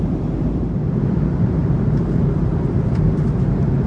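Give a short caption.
Steady cabin noise of an Airbus A330-300 in flight: a low, even rush of airflow and engine noise.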